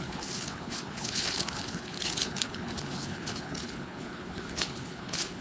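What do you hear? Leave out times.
Folded paper units of a 3D origami model rustling and crinkling as they are handled and pushed into place.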